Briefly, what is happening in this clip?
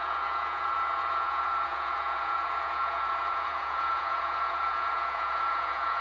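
HO-scale model diesel locomotives running with a steady, unchanging diesel engine sound, thin and with little bass, as a consist of four units hauls coal hoppers past.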